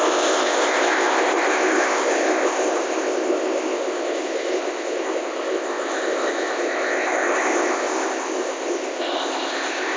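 Baltic Sea surf: small waves breaking and washing in as foam over a sandy shore, a steady rushing hiss that swells louder a few times as waves come in.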